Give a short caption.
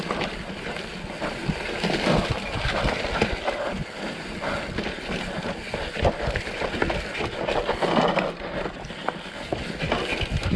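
Mountain bike ridden fast over a rough trail: wind buffeting the microphone over tyre rumble on dirt, with frequent rattles and knocks from the bike.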